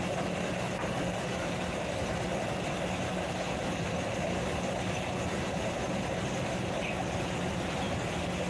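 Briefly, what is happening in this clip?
Steady machine hum with a constant low drone, broken by a few faint clicks.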